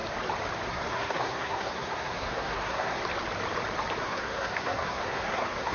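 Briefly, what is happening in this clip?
Shallow, rocky mountain creek babbling over stones and small riffles: a steady, even burble of running water.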